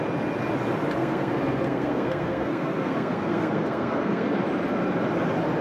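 Steady, even din of a busy indoor exhibition hall: a dense murmur of many visitors with no single event standing out.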